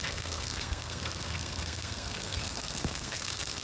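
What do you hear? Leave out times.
Rain falling on wet pavement and puddles: a steady hiss made of many small drop ticks.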